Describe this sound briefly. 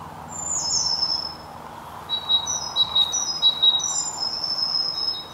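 Small woodland songbirds singing, faint, in repeated short phrases of quick high notes with brief pauses between them.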